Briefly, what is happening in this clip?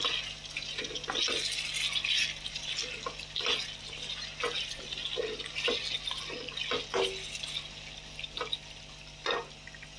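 Black spoon stirring and scraping chicken pieces frying in oil in a dark wok-style pan. Irregular clicks and knocks of the spoon against the pan sound over a faint sizzle.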